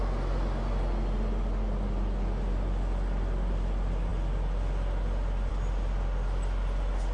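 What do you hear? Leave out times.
Semi-truck diesel engine running steadily, heard from inside the cab.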